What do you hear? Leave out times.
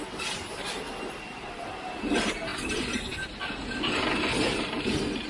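Hong Kong electric double-decker tram running along its street track, heard from on board.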